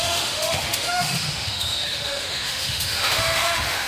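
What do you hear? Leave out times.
A basketball being dribbled on a hardwood gym floor during a game, with indistinct voices of players and spectators, all echoing in a large hall.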